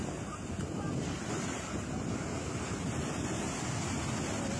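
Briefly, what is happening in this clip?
Small waves breaking and washing up a fine pebble beach in a steady, rolling wash, with wind noise on the microphone.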